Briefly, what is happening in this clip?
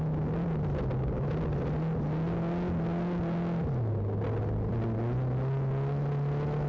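Banger racing car's engine heard from inside its stripped cabin, running hard with the revs rising and falling as it drives round the shale track.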